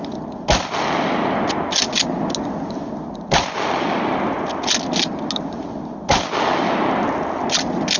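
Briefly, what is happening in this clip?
Pistol-grip 12-gauge pump shotgun firing slugs.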